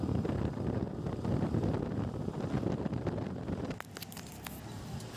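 Wind buffeting the microphone over a motorbike running along a road. About three and a half seconds in it cuts off suddenly to a quieter background with a few light clicks.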